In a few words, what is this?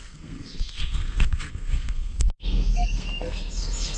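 footsteps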